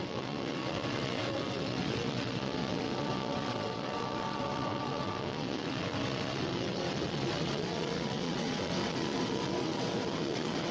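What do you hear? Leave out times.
Piston aircraft engine running steadily at high power during a takeoff run, with a constant rush of wind and air noise.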